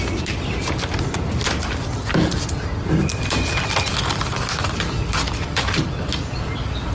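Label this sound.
plastic film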